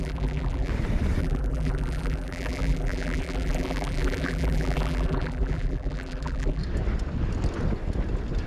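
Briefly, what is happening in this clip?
Wind rushing over the microphone and mountain bike tyres rolling fast over dirt singletrack, a steady low rumble with a few sharp knocks from the bike over bumps.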